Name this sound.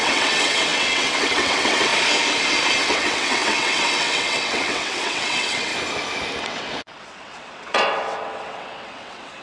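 passenger train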